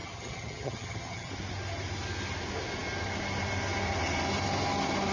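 Freight train's hopper cars rolling past, then a mid-train diesel-electric locomotive approaching and passing. Its engine grows steadily louder and is loudest near the end. There is one sharp click about half a second in.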